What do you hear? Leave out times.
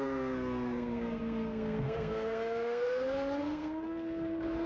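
Honda CBR1000RR-R Fireblade's inline-four engine at racing speed, its note rising and falling again and again as the rider accelerates and brakes, with sudden jumps in pitch at gear changes.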